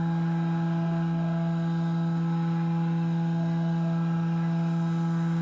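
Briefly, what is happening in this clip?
CNC milling machine spindle running with an end mill cutting Delrin plastic under flood coolant: a steady pitched hum with overtones over the hiss of coolant and cutting.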